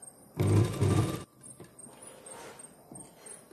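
Domestic sewing machine stitching through blouse fabric in one short run of about a second, then stopping, with faint fabric handling after.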